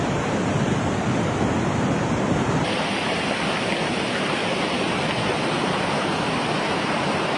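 Muddy flash-flood water rushing down a street and slope, a dense, steady rush of water. About two and a half seconds in it turns brighter and hissier.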